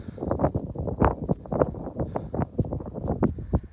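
Wind buffeting a phone's microphone outdoors, heard as an irregular run of rumbling pops and gusts.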